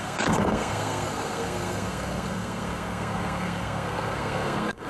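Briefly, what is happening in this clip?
A few knocks and clunks from handling objects.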